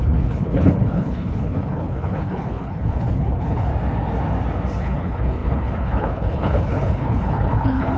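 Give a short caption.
Stockholm metro train running, heard from inside the carriage: a steady rumble of wheels on rails.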